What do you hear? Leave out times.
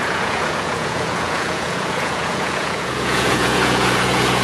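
Motor boat engines running slowly on a river, a low steady hum over water and background noise.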